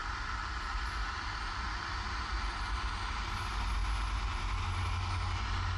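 Butane soldering tool's hot-air tip hissing steadily as it heats a wire splice on a fuel pump harness. A low rumble grows louder in the second half.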